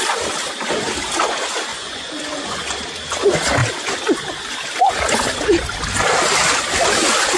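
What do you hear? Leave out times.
Shallow stream water splashing and sloshing as hands plunge, grab and scoop in it, with irregular sharp plops.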